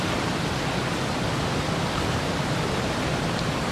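Steady, even rushing background noise, like running water, with a light click right at the start and a couple of faint ticks.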